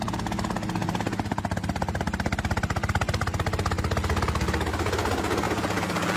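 Excavator running with a hydraulic mower head on its arm cutting through thick weeds: a steady machine sound with a fast, even pulsing over a low drone.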